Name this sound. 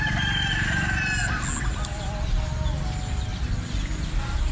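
rooster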